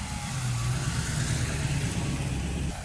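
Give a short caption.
Pickup truck engines idling.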